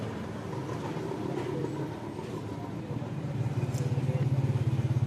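A motor vehicle's engine running, a steady low hum that grows louder about three and a half seconds in, with a rapid, even pulse.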